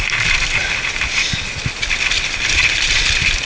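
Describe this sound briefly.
Mountain bike rolling downhill over dry leaves and dirt on a forest trail, with a steady rumble of the tyres and scattered knocks and rattles from the bike over bumps.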